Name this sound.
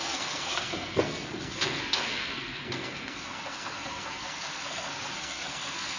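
fence machine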